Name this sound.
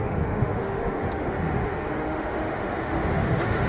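freight train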